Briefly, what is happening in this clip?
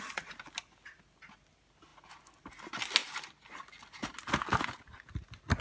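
Ready-meal packaging being handled: irregular rustling, crinkling and light knocks of cardboard and plastic as the tray is slid out of its cardboard sleeve.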